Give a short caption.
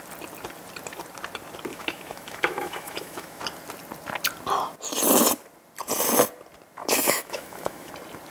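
Close-miked wet chewing of creamy pasta, with many small mouth clicks.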